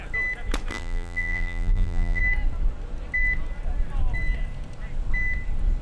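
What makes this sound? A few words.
paintball marker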